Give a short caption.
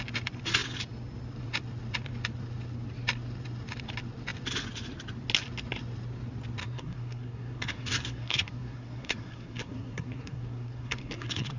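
Plastic pony beads clicking and rattling against each other and an acrylic tray as they are picked up and threaded onto elastic cord, in irregular scattered clicks. A steady low hum runs underneath.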